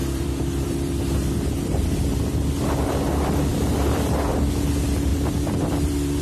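Small boat's outboard motor running steadily at high speed, with wind across the microphone and water rushing past the hull; heavier splashing of spray from about three to six seconds in.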